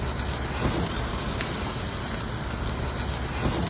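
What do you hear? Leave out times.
Fatty salmon belly sizzling and crackling over the flames of a tabletop grill, fat flaring in the fire, with a few light clicks of metal tongs on the grill grate.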